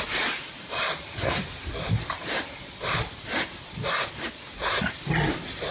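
Pot-bellied pig chewing an apple and snuffling, a steady run of short crunching sounds about twice a second.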